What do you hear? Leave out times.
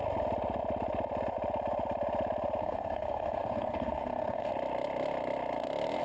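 2012 Yamaha YZ450F's single-cylinder four-stroke engine running steadily while the dirt bike is ridden over a dirt track.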